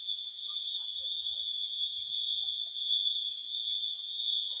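Night chorus of crickets chirping: a steady, shrill, unbroken trill, with a second, higher, finely pulsing trill above it that breaks off briefly about half a second in.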